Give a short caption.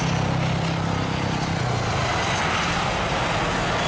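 Airbus A320-family jet airliner landing: steady engine and rushing air noise.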